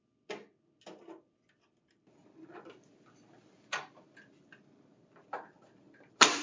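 Hard plastic parts clicking and knocking together as an inner rear cover is fitted onto a printer's offset stacker, a handful of light clicks with a soft rustle, then one loud sharp snap near the end as the cover clips into place.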